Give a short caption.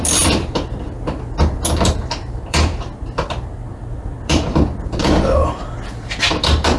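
A steel socket on an extension bar clinking and scraping against the nuts and studs of a battery bus bar.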